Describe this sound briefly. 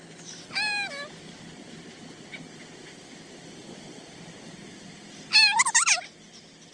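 High, wavering cries over a steady background hiss.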